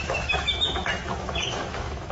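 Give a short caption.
Young chicken chicks peeping: a continuous stream of short, high, overlapping peeps. Under them run many quick ticks of beaks pecking feed off a plastic tray.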